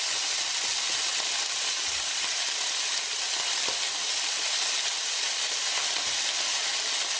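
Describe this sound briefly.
Slices of pork sizzling steadily on a tabletop grill plate, with a few faint ticks here and there.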